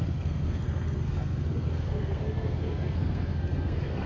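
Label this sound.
dirt bike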